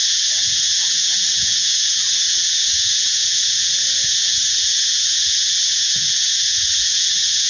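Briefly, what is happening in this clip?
Steady, unbroken chorus of insects, a shrill high drone, with a few faint low knocks now and then.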